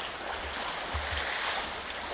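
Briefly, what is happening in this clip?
African elephant kicking and splashing in shallow muddy water.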